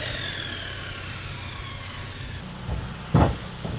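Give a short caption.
A cordless drill briefly drives a screw into a wooden post.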